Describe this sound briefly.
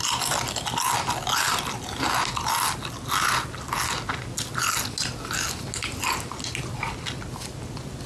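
A person chewing crunchy snack chips.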